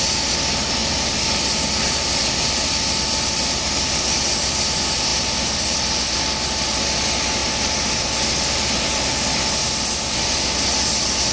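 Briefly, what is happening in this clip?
Sand-pumping engine running steadily and loudly with a constant drone, mixed with the hiss of high-pressure water jets blasting wet sand into slurry.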